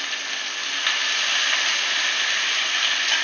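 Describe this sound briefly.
Sliced red onions dropped into hot oil in a pressure cooker pot.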